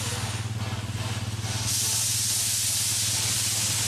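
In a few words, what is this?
steam locomotive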